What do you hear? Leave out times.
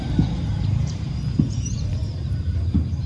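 Baby otter chewing raw catfish, with a few sharp crunching clicks, over a steady low rumble. Short high bird chirps come now and then.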